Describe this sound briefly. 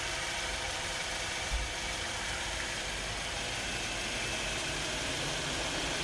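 Mercedes-Benz S550's twin-turbo V8 idling steadily just after being started.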